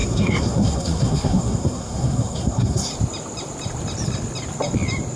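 Background birds calling: many short chirps and whistled notes from several birds, thickest in the first half. Under them run a steady high-pitched buzz and a low, uneven rumble that fades about halfway through.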